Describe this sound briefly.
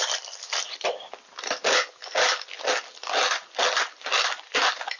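The hard sugar shell of strawberry tanghulu cracking and crunching as it is bitten and chewed, close to the microphone.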